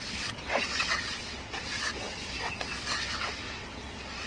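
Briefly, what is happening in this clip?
Plastering trowels scraping and smoothing wet cement render on a wall, in irregular rasping strokes.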